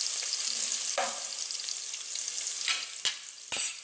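Chopped garlic sizzling in hot soybean oil in a metal pan as it browns, stirred with a metal spoon that clicks against the pan about four times, most loudly near the end. The sizzle gradually dies down.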